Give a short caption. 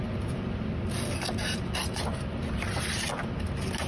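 Scissors cutting card stock in a series of short, irregular snips.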